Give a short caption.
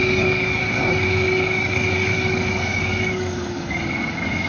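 Heavy diesel engines running steadily under load as a wheeled tractor tows a loaded truck by a cable, with a steady high whine over the engine drone.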